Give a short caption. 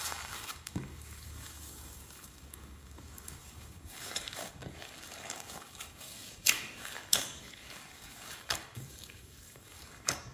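Hands squishing, stretching and folding clear slime packed with foam beads and glitter.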